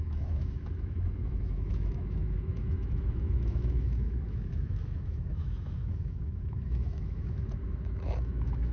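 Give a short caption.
Steady low rumble of a car being driven slowly, heard from inside the cabin: engine and tyre noise, swelling slightly now and then.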